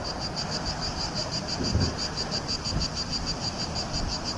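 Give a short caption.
Steady chorus of insects in a fast, even pulse throughout.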